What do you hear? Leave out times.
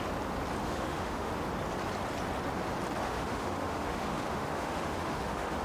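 Steady waterside ambience: harbour water lapping and wind, with a couple of faint, brief high chirps.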